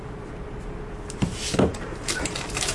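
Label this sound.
card pack wrapper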